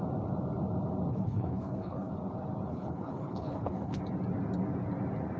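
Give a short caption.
Steady road and engine noise of a moving car, heard from inside the cabin.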